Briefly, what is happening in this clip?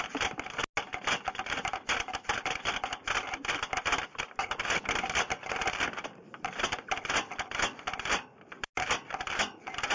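Sewer inspection camera's push cable being fed down a drain pipe, with irregular clicking and rattling.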